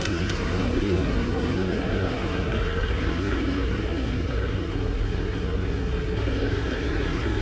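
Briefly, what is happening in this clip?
KTM 1290 Super Adventure R's V-twin engine running steadily at low road speed.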